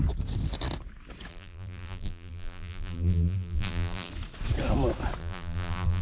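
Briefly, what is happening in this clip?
Water sloshing and splashing at a lake shoreline.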